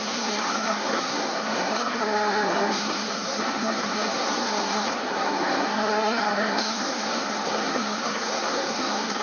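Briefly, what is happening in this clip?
Electric drill mounted in a stand as a disc sander, its motor running steadily.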